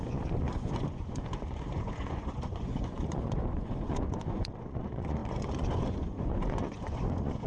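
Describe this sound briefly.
Trek Slash 8 full-suspension mountain bike rolling down a rocky singletrack, its tyres, chain and frame rattling and knocking irregularly over stones, with wind buffeting the camera microphone.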